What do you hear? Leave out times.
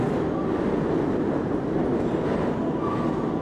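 R142A subway train running past the platform and off into the tunnel: a steady rumble of the cars with wheels clacking over rail joints and a few brief wheel squeals.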